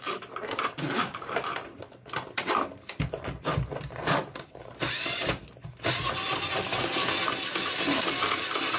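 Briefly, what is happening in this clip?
A Ryobi drain snake's 1/4-inch cable is fed by hand into a PVC condensate drain line, with scattered clicks and scraping.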